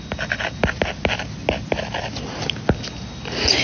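Stylus writing on a tablet's glass screen: a string of faint taps and short scratches as letters are drawn, with one sharper tap about three quarters of the way through.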